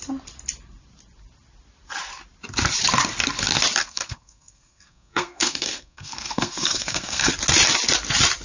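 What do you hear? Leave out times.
Plastic packaging crinkling and tearing as it is handled and pulled open by hand.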